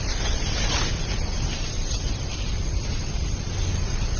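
A steady, high-pitched chorus of insects shrilling in the forest undergrowth.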